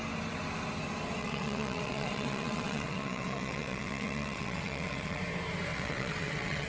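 Heavy construction machinery engine running steadily at idle, a continuous low hum.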